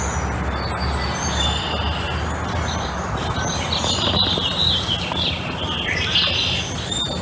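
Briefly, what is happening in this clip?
A flock of black birds chirping and calling together in the treetops: many short, overlapping chirps, faint, over a steady low background rumble.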